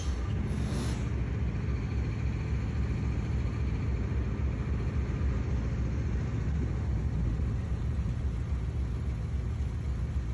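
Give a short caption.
Diesel freight locomotive rumbling steadily, with a few short air hisses.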